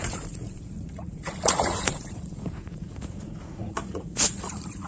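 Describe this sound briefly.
Irregular water splashes and sloshing as a hooked carp thrashes at the surface.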